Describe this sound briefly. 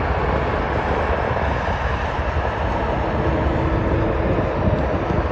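Boeing 787 Dreamliner's twin jet engines running at low taxi thrust as it lines up on the runway: a steady, even rushing hum.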